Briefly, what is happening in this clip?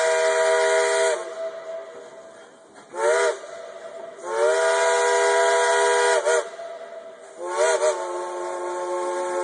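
Steam locomotive's chime whistle blown in a long series of blasts, several notes sounding together.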